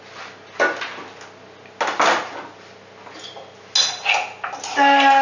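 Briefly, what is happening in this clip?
Clatter of metal kitchenware: a metal baking tray set down on a gas hob and a spoon knocking and scraping in a stainless-steel mixing bowl, in separate knocks.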